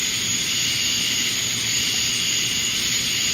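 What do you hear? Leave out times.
Summer night insect chorus: a steady high hiss of insects.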